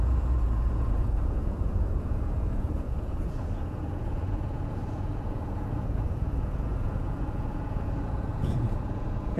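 Road traffic: motor vehicles running, a steady low rumble with a faint engine hum, and a short rising sound near the end.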